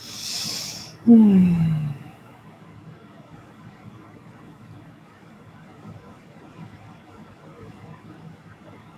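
A woman's breathy hiss, then about a second and a half in a loud voiced sigh that falls in pitch.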